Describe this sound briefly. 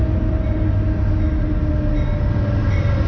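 Amtrak passenger train passing close by at a station platform.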